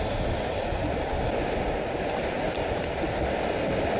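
Steady surf and wind noise on the beach, with a distant fishing reel's drag screaming high-pitched until about one and a half seconds in: a shark taking line off the reel.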